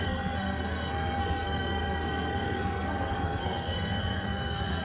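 Helicopter running in flight, heard from inside the cabin: a steady low drone of the rotor with the engine's high, steady whine over it.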